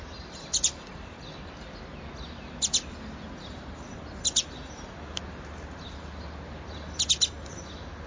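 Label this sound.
sparrow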